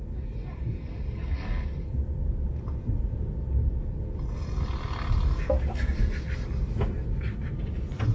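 A man snoring heavily, a deep rough snore, over the low rumble of a moving TGV carriage.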